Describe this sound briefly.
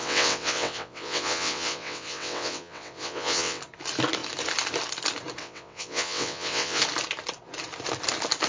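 Continuous crinkling and rustling of packaging and paper as snack packets are handled in a box and a booklet's pages are turned, in many small irregular crackles.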